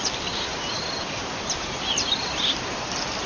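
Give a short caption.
Male yellow bishop giving its faint, high-pitched, insect-like sizzling display call in repeated bouts laced with sharp ticks. This is a courtship display to females.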